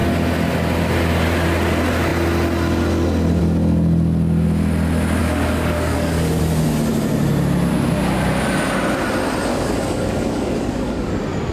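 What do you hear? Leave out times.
Class 66 diesel locomotive's two-stroke V12 engine running with a steady low drone as a freight train passes.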